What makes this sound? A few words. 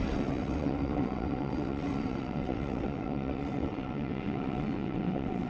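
diesel train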